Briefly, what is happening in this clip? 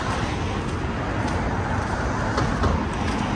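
Street ambience: a steady wash of road-traffic noise, with a few faint clicks.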